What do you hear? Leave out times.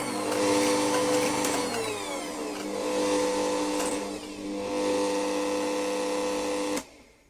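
Bosch stand mixer's motor running with the whisk turning in an empty bowl, a steady whine that starts just after a click. It steps up in speed several times as the side dial is turned.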